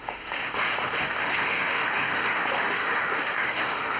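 Audience applauding. The clapping swells within the first second and then goes on steadily.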